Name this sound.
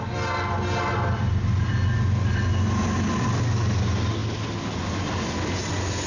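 freight train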